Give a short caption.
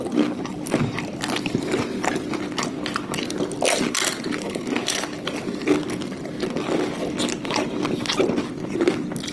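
Close-up crunching and chewing of crisp panipuri (golgappa) shells and papdi chaat by two eaters, with many sharp, irregular crunches.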